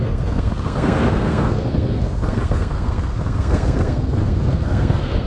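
Wind buffeting the microphone of a snowboarder's GoPro during a fast downhill run: a loud, steady low rumble. Over it, the snowboard's edge hisses and scrapes on the packed snow in swells that rise and fall as the rider turns.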